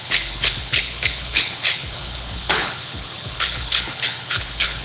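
Lean ground beef sizzling steadily in a hot pan, with two runs of quick crunching clicks from hand-held salt and pepper grinders twisted over it. The second run starts about three and a half seconds in.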